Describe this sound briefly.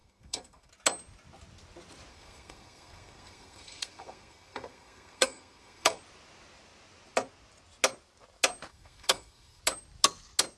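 Hammer driving nails into wooden framing lumber.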